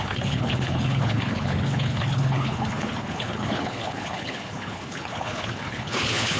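Water bubbling up in a large glazed earthenware jar fountain and trickling over its rim into a pond. A low drone joins about half a second in for a couple of seconds, and a brief loud rush of noise comes near the end.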